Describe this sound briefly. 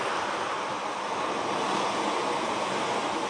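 Small waves washing onto a sandy beach: a steady rush of surf that swells and eases gently.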